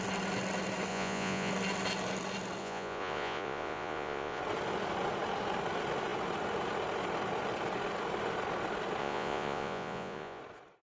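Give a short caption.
Metal lathe running with an electric hand drill driving the top slide's feed screw, the drill adding a steady hum.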